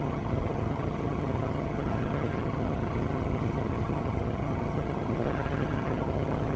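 Motorcycle and surrounding traffic idling in a stopped queue: a steady low engine rumble with a faint steady whine above it.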